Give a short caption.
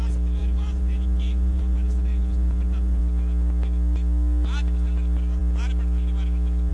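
Loud, steady electrical mains hum: a low buzz with a stack of steady overtones. A man's voice is faintly heard underneath it now and then.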